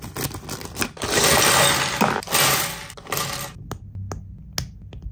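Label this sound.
LEGO bricks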